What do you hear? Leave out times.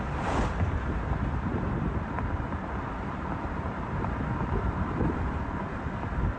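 Steady road and wind noise from a moving car, a low rumble of tyres and air.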